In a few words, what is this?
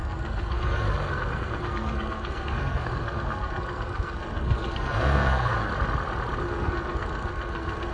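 car engine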